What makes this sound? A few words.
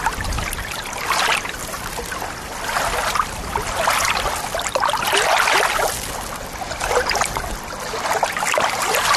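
lake waves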